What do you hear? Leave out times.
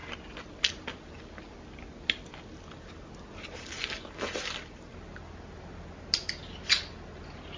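Scattered sharp clicks and taps with a few short crisp crunches, from a crisp pan-fried dumpling being handled and a piece taken off a wire cooling rack in an enamel tray.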